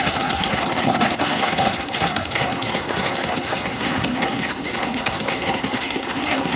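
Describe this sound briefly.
A stream of water pouring from a PVC pipe fitting into a plastic five-gallon bucket and splashing steadily. Under it runs the steady hum of a small electric pump pushing water through the compost heater's pipe coil.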